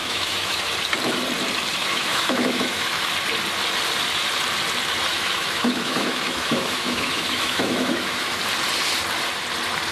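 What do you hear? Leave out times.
Eggs frying in oil and dark sauce in a nonstick wok: a steady loud sizzle, with the spatula scraping and pushing in the pan now and then.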